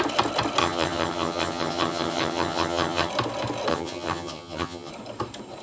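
Computerized sewing machine stitching steadily through thick layers of cotton fabric and batting, a fast even run of needle strokes. The stitching grows fainter and stops just before the end.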